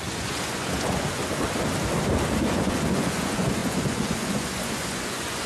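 Steady rain with a low rolling rumble of thunder that fades in and swells about one and a half to two and a half seconds in.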